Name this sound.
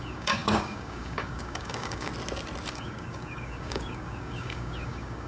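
fried food crust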